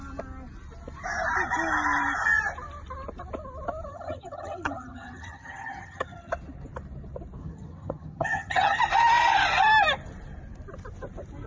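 Roosters crowing twice, once just over half a second in and again near the end, each crow lasting about a second and a half. Softer low clucks come in between.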